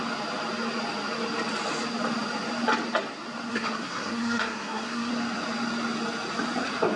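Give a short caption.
Hyundai 220 hydraulic excavator working: its diesel engine runs steadily under load while the bucket digs earth and dumps it into a steel dump truck bed, with a steady high whine and scattered sharp knocks and clunks of bucket, soil and rock.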